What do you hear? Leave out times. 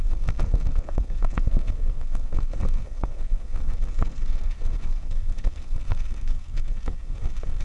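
Bicycle rattling along a rough concrete path, its frame and wire front basket clattering in quick, irregular knocks over a steady low rumble.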